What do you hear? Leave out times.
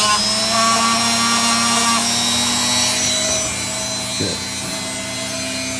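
Handheld rotary tool running at high speed with a polishing bit held against a small metal Glock trigger part, a steady whine.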